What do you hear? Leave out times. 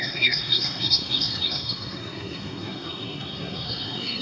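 Songbirds singing in otherwise near silence.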